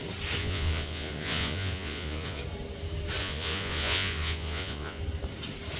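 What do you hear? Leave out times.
Wind buffeting the microphone in uneven gusts, over a faint steady hum from the engines of a passing naval minehunter and its tug.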